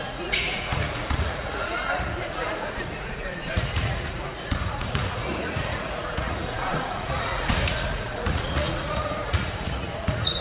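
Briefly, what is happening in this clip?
Several basketballs bouncing on a hardwood gym floor, in many overlapping thuds, over the steady chatter of a crowd echoing in a large gym.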